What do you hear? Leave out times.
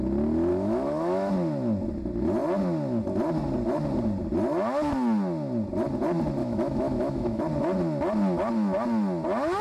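Small motorcycle engine revving again and again, its pitch rising and falling with each blip of the throttle.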